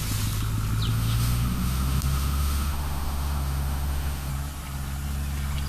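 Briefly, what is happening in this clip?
Rustling through tall grass over a steady low hum.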